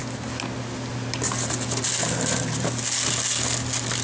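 Plastic crinkling as hands rummage through a plastic liner and blister-packed action figures in a cardboard case, with a few light clicks early on and a denser rustle from about two seconds in. A steady low hum runs underneath.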